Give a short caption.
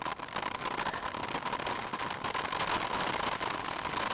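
Mountain bike riding fast down a forest dirt trail: a loud, continuous rush of wind and tyre noise, full of rattling knocks from the bike and camera jolting over roots and bumps.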